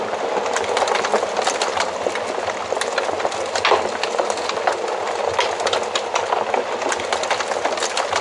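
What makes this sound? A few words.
wood fire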